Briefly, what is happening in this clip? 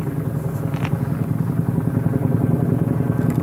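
Helicopter rotor beating with a fast, even pulse.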